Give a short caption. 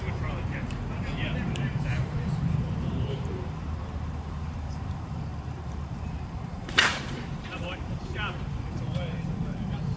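A softball bat striking a pitched slowpitch softball.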